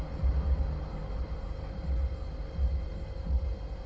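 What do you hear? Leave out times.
A man drinking lager from a glass in a quiet room: soft low thuds come and go, with a couple of small clicks, over a faint steady hum.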